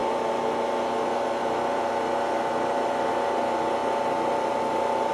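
Vacuum pump of a Multicam MT22 CNC router's vacuum hold-down table running steadily after being switched on, a constant hum with a steady whine over it.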